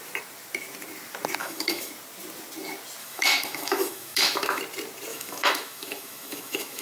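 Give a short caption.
African grey parrot pulling wooden rings off the pegs of a stacking toy: scattered wooden clicks and knocks.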